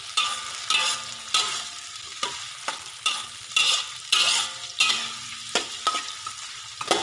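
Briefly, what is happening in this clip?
Metal spatula scraping and clanking against a wok while stir-frying over a steady sizzle.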